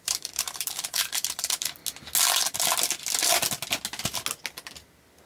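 A trading card pack is pulled from the box and torn open. The wrapper makes a quick run of crackles and clicks, loudest around the middle as it tears, and stops shortly before the end.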